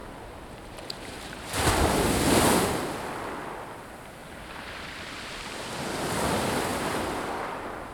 Soundscapes > Nature
Beach ambience recorded in Calanque Saint Barthélémy, Saint-Raphaël, France Small/tiny waves crashing on the beach's peebles. Some traffic from the road. Recorded with a tascam DR40.